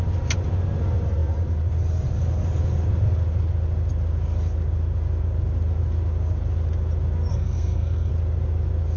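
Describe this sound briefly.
Caterpillar 120H motor grader's diesel engine running steadily, mostly a deep low drone.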